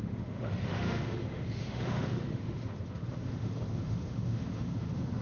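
A moving vehicle's engine and road noise: a steady low rumble, with a wider hiss swelling briefly about a half to one and a half seconds in.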